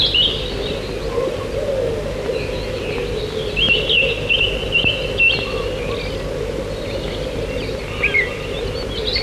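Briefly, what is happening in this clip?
Chickadee calls: a burst of high chirps early on.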